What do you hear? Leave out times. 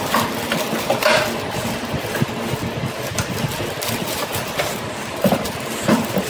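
Clear plastic wrap and polystyrene foam packing handled and pulled off a gas stove: irregular crinkling and rustling with scattered clicks and knocks.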